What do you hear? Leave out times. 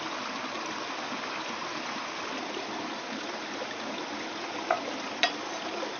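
Shallow rocky stream rushing and trickling over stones in a steady wash.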